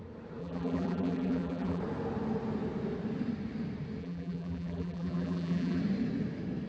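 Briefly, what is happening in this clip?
Passenger train approaching, its noise building.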